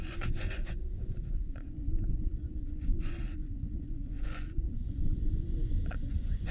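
Wind buffeting an action camera's microphone, with a faint steady hum under it. Short rustles and scrapes of harness straps and clothing come every second or two as a tandem paragliding harness is adjusted.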